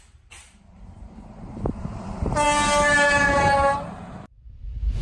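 Musket electric air horn sounding one loud blast of about a second and a half, a chord of several steady horn tones, after a low rumble builds up. After a brief break, a second, lower-pitched train-horn chord begins near the end and holds.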